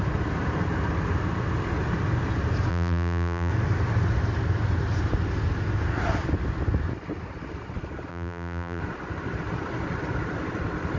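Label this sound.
car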